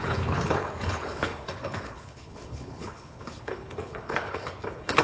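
Hydraulic floor jack being pumped by its long steel handle, with a series of uneven clanks and clicks as it lifts the front of a zero-turn mower.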